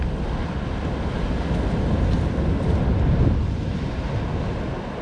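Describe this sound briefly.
Wind buffeting the microphone over sea surf breaking on jetty rocks.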